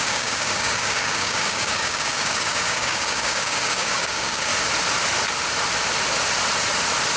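Steady rain falling, an even hiss, with two small clicks about four and a half and five and a half seconds in.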